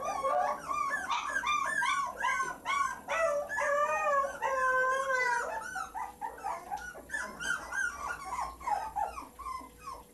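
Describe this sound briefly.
Boxer puppy whining and yipping over and over: short cries that rise and fall in pitch.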